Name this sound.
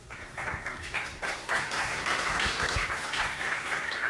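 applause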